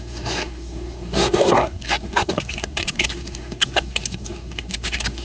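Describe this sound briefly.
Gloved hands peeling the skin off roasted bell pepper quarters on a wooden cutting board: many small crackles, ticks and taps.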